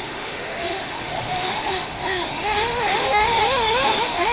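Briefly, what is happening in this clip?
Several 1/8-scale nitro RC buggy engines revving up and down in high, whining pitches as the cars race around the track.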